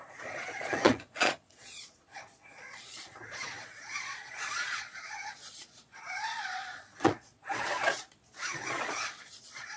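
RGT Bowler 1/10 RC crawler's electric drivetrain whirring in short throttle bursts as it crawls over wooden boards, with a few sharp knocks of the truck against the wood.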